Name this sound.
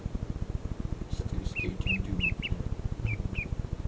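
duckling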